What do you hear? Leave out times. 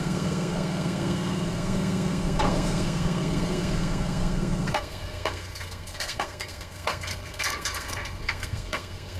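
A construction crane's motor runs steadily with a low hum.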